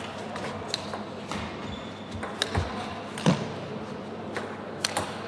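Table tennis rally: the celluloid ball clicking sharply off the players' rubber-covered bats and the table, a quick irregular series of ticks, the loudest about three seconds in, with echo from a large hall.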